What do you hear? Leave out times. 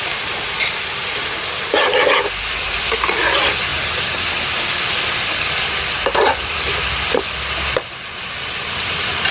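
Shellfish stir-fry sizzling in a frying pan while a spatula stirs it, with scrapes and knocks of the spatula against the pan.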